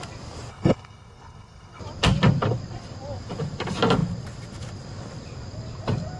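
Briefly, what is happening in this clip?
Steady high insect trilling runs throughout.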